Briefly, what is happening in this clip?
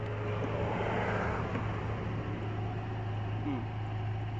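Steady low hum of an idling vehicle engine, with sharp clicks and knocks of a hard plastic tool case being unlatched, opened and handled.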